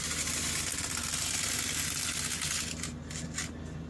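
A small hand-held blade scraping and slicing along the plastic stretch wrap on a cardboard box: a rapid, scratchy rasp for about three seconds, then a few scattered clicks.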